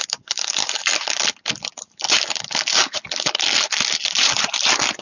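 Trading-card pack wrapper of a 2019-20 Panini Prizm basketball retail pack being torn open and crinkled by hand. The crackling runs in quick bunches, is loudest in the middle and stops shortly before the end.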